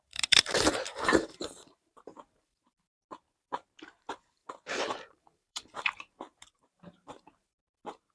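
Close-miked eating: a loud crunchy bite and chewing about half a second in, another crunchy bite in the middle, and short wet mouth clicks and smacks between them.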